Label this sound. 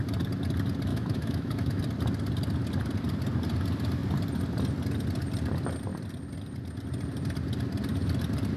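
motorcycle engine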